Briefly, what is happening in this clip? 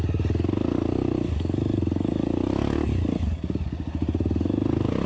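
Honda CRF 250F dirt bike's single-cylinder four-stroke engine revving up and down as it is worked over rocks, with occasional knocks and clatter.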